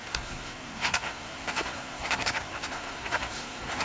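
A pen scratching out a run of short, irregular writing strokes, a pen that is not writing well.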